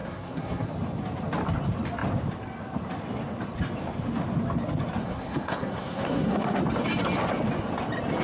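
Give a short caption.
Quarry Hunslet 0-4-0T narrow-gauge steam locomotive passing slowly with a train of wooden wagons: a busy run of irregular clanks and rattles from the wheels and wagons on the track.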